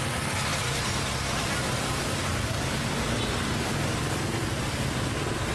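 Steady traffic noise in a busy market street: the low, even drone of motorbike engines running nearby, with a constant hiss of street noise over it.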